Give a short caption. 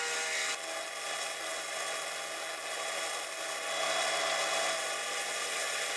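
Bench drill press motor running with a steady whine while a hand rasp scrapes against a spinning cherry wood blank, turning it to shape. The whine's tones shift a few times as the cut goes on.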